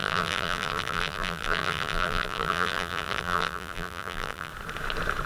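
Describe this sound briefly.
Rain pattering, with many scattered sharp taps of drops, over a steady wet hiss.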